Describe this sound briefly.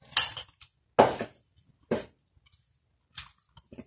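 A spoon clinking and scraping against a stainless-steel mixing bowl while a thick batter is stirred, in irregular knocks and scrapes.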